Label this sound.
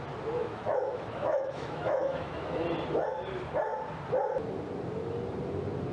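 dog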